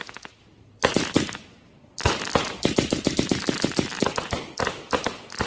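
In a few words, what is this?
firework cake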